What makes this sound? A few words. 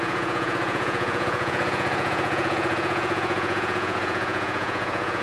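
motorcycle engine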